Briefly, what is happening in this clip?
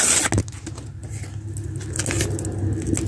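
Paper sticker sheets rustling and crinkling as they are handled.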